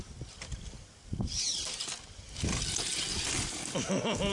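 Radio-controlled rock crawlers' electric motors and gears whining as they work over rocks, with a click about one and a half seconds in. Near the end a person's voice rises and falls briefly.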